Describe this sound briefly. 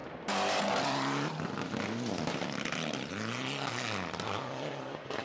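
Rally car engines revving hard on a stage, their pitch climbing and dropping again and again through gear changes, with tyre squeal and skidding.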